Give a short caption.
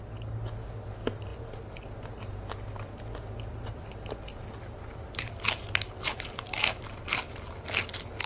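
Crisp romaine lettuce leaf crunching as it is bitten and chewed close to the microphone.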